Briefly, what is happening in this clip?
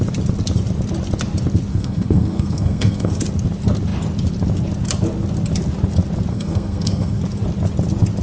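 Wood campfire crackling: irregular sharp pops and snaps over a low steady rumble.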